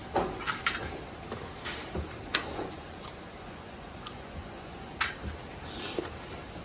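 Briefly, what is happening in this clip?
Raw eggs being cracked one after another: a series of sharp clicks as the shells are struck and broken, with softer knocks in between, over a steady background noise.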